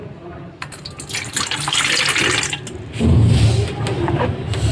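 Milk poured from a cup into an empty stainless steel bowl, splashing for about two seconds, followed by a dull knock about three seconds in.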